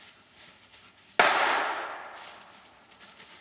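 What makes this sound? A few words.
gunshot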